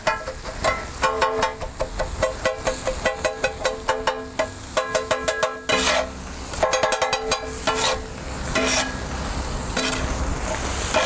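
Two flat metal kothu blades chopping and scraping on a large flat metal griddle: quick runs of clanging strikes, each ringing briefly, over the sizzle of frying egg and vegetables. The blades are chopping scrambled egg into the vegetables, kothu-style. Near the end the strikes ease off and the sizzle stands out.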